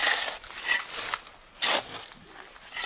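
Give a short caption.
A metal shovel blade scraping and digging into a mound of gravelly soil.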